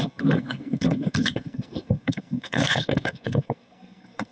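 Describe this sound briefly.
Rustling handling noise and scattered sharp clicks: a camera being moved about and laptop keys and touchpad being clicked.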